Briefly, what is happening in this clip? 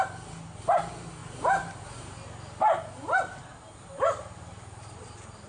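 A dog barking off and on.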